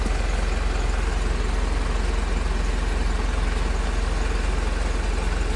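Mitsubishi Fuso truck's 4M50 four-cylinder turbodiesel idling steadily, a low even engine sound.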